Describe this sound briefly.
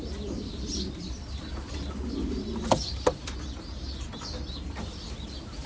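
Racing pigeons cooing.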